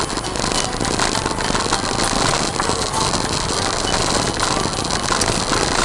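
Car driving on a loose gravel and dirt road, heard from inside the cabin: a steady crackle of gravel under the tyres, with stones clicking and the car body rattling.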